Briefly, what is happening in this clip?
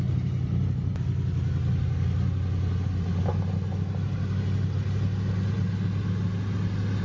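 1961 Ford F250 pickup's engine idling steadily.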